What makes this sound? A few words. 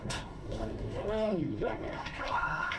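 dog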